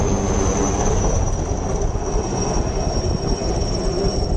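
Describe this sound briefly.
Helicopter flying overhead and away: steady rotor and engine noise with a thin high turbine whine that slowly falls a little in pitch.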